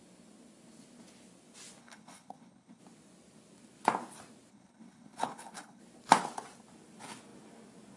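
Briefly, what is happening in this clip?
Chinese cleaver chopping on a plastic cutting board as a jalapeño pepper is cut, in scattered, uneven knocks rather than a steady rhythm.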